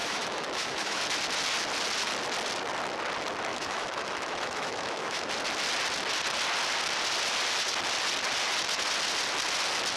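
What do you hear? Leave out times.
Wind buffeting the microphone of a camera on a motorcycle moving at road speed.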